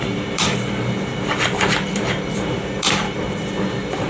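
White plastic spoon stirring thick mung dal and vegetable batter in a red plastic bowl: two sharp knocks of the spoon against the bowl, about two and a half seconds apart, with softer clicks and scraping between.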